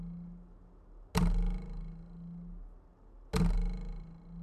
Sound effects > Objects / House appliances
TOONTwang-Blue Snowball Microphone, CU Ruler, Glass, Resonant Nicholas Judy TDC
Glass ruler twangs with resonance.
ruler, twang, Blue-Snowball